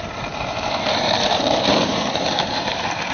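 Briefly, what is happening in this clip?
Skateboard wheels rolling on asphalt.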